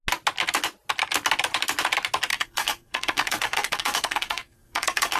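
Computer keyboard typing: rapid runs of clicking keystrokes, four runs broken by short pauses.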